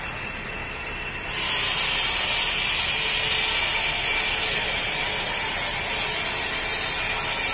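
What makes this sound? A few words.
hiss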